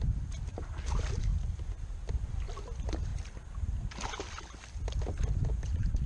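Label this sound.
fish splash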